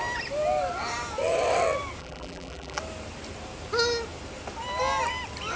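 Macaques calling: short coo calls that rise and fall in pitch, several overlapping, with a lull in the middle before more calls near the end.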